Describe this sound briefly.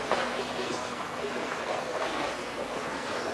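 Water splashing and paddle strokes around inflatable boats being paddled through floodwater.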